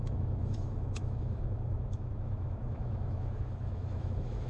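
Fishing boat's engine running steadily with a low drone. A few faint light clicks come in the first couple of seconds.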